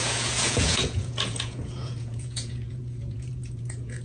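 A short hiss of rustling fades, and one loud thump lands about a second in. Then come faint scattered clicks and smacks of close-miked eating, food taken by hand and chewed, over a steady low hum.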